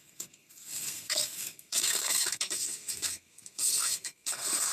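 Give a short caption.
Long metal spoon scraping and clinking against a steel plate in irregular strokes, mixing raw fish pieces with turmeric, chilli powder and salt.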